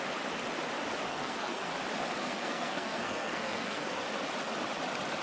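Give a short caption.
Small mountain stream flowing, a steady, even rush of moving water.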